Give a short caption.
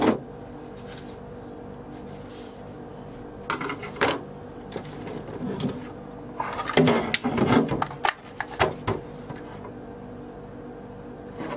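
Handling noise from unpacking a Makita MakPac plastic tool case: scattered knocks, clacks and rustles as the circular saw is lifted out and the papers and plastic insert are moved.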